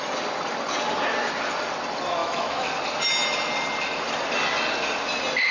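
Steel wire being handled and fed into a chain link fence machine's mold: light metallic clinking and ringing of the wires over steady workshop noise, with a sharper ringing clink about three seconds in.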